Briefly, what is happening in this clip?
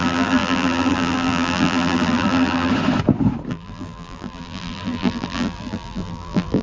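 Power drill running steadily as it bores a hole through a fiberglass sailboat hull.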